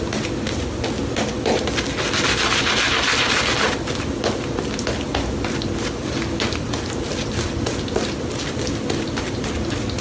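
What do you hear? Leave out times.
Shaving brush working lather onto the face and beard, a faint crackling swish.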